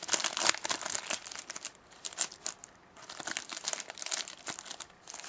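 Wrapper of a hockey trading card pack crinkling as it is torn open and crumpled, a run of close crackles with a couple of short pauses.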